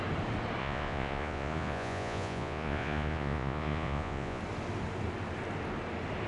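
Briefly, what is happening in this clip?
Jet engines of an Airbus A330-202, twin General Electric CF6-80E1 turbofans, running during the takeoff roll.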